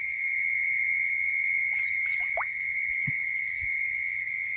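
Steady, unbroken high-pitched trill of night insects, with a few faint short ticks and chirps about two to three seconds in.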